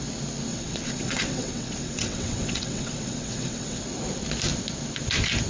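Plastic pieces of a 2-Layers Star Super Square twisty puzzle clicking as its layers are turned. There are a few scattered clicks at first, then a quick flurry of louder clacks near the end.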